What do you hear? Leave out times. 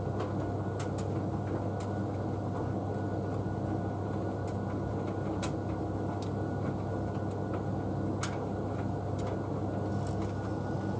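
Tumble dryers running with their drums turning a load of laundry: a steady hum with scattered sharp clicks.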